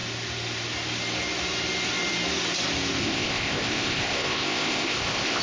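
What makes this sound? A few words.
cordless drill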